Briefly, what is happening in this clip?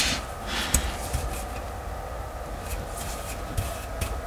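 Wallpaper brush swishing over pasted backscene paper on a wall, smoothing out air bubbles.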